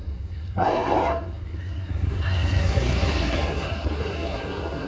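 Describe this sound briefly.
Amtrak Texas Eagle's GE Genesis diesel locomotive sounds two short horn blasts.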